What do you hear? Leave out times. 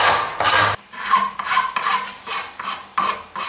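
A string of woodworking sounds on an ash handle blank. It starts with a band saw cutting briefly.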